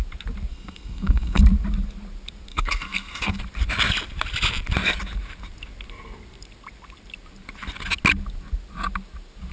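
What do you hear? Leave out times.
Water heard by a camera on a small boat as it passes from underwater to the surface: first a faint steady hum and muffled rumble under the water.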